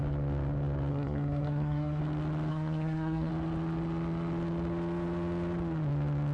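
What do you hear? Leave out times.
Motorcycle engine running at a steady cruising speed, a loud droning note with a low wind rumble underneath.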